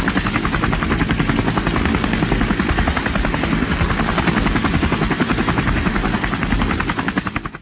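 Steady helicopter-style rotor chopping, about ten beats a second, that cuts off suddenly near the end.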